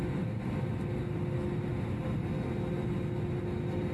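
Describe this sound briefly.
Steady cabin noise inside an Airbus A320neo moving on the ground: a dense low rumble with a steady engine and air-system hum at idle, holding level with no rise in power.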